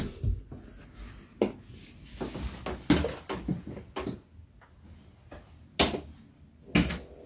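Scattered handling noise: clicks, light knocks and rustles of a handheld camera being moved about, with two sharper knocks near the end.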